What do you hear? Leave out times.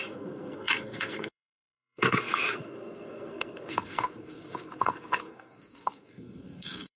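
Sharp clinks and taps of dishes and a metal fork, in short separate groups.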